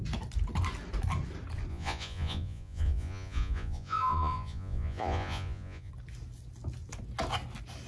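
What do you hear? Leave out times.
German shorthaired pointer chewing and gnawing an air-dried, hair-on whole pig foot, giving irregular crunches and cracks.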